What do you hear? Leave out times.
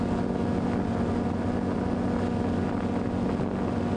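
DJI Phantom 2 quadcopter's electric motors and propellers giving a steady multi-toned whine, heard from the camera on board.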